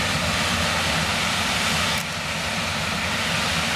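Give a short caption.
New Holland CX combine harvester working in maize with an eight-row Geringhoff corn header: the engine and threshing machinery run steadily under load as the header takes in the stalks.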